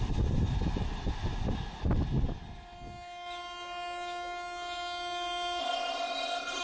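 A WAP-7-hauled express train rumbling and clattering past at speed, cutting off suddenly about two and a half seconds in. Then an approaching WAP-7 electric locomotive sounds one long, steady horn blast of about five seconds. The blast grows slightly louder and stops near the end.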